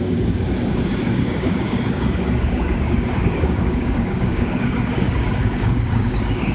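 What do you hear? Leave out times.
Electric multiple unit train rolling along a station platform: a steady rumble of wheels on the track.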